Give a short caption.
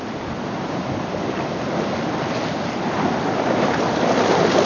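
Rough, storm-driven sea, whipped up by an approaching typhoon: waves surging and breaking continuously, swelling and easing.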